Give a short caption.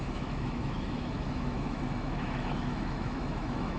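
Diesel engines of fire engines running steadily at a fire scene, a constant low drone.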